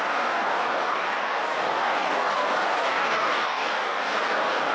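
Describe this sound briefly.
Small Black Sea waves breaking and washing up a sandy beach.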